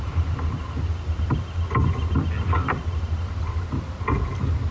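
A handful of light knocks and taps from handling in a plastic kayak, over a steady low rumble of the boat on the water.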